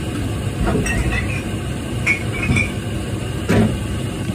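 A gas stove with a pan cooking on it: a steady low rumble throughout, with a few light clinks and one sharp knock about three and a half seconds in.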